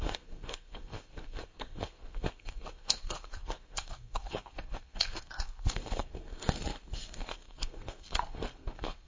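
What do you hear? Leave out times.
Close-miked biting and chewing of hard, frozen purple ice sticks: a fast, continuous run of crisp crunches.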